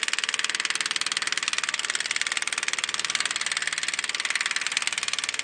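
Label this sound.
impact wrench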